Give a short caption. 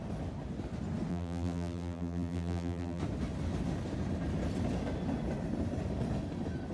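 Freight train cars rolling past close by: steady, loud rumble and rattle of steel wheels on the rails.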